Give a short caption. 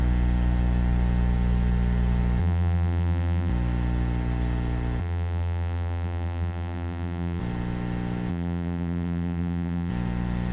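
Steady electrical mains hum with a stack of overtones, unchanging throughout, with no other sound.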